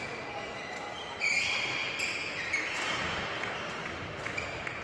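Court shoes squeaking in short high-pitched squeals on a badminton court floor, with one sharp knock about half-way through.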